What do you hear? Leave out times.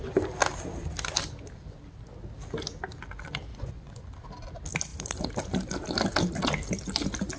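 Household cleaning liquid poured from plastic bottles onto sponges in a plastic basin: a steady splashing pour with fizzing and dripping.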